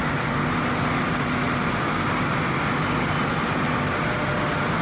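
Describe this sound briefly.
Steady low mechanical hum of machinery.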